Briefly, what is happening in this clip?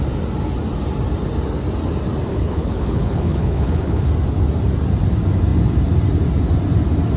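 Steady low rumble of a car driving off, heard from inside the cabin, slowly growing louder.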